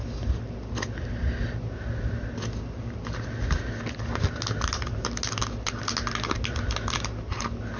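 Clear plastic blind-box packaging crinkling and crackling as hands handle and open it. Scattered clicks come first, then a dense run of crackles from about four to seven seconds in.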